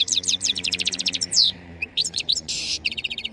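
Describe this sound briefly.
European goldfinch singing.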